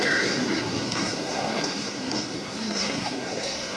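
A short laugh and quiet murmuring from an audience, with a few light scattered knocks and clicks.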